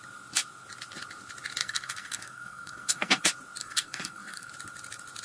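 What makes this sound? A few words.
clipper parts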